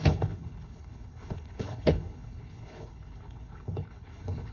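Kitchen utensils and cookware knocking and scraping: a handful of knocks, the loudest at the start and about two seconds in, as stuffed vegetables are served out of the cooking pot.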